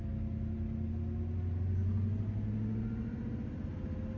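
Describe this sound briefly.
1970 Chevelle SS454 LS6's 454 big-block V8 running as the car is driven, heard from inside the cabin.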